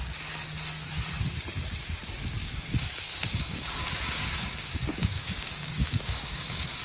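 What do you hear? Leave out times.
Seasoned salmon fillets sizzling in butter and avocado oil on a hot Blackstone flat-top griddle as they are laid down flesh side first, one after another.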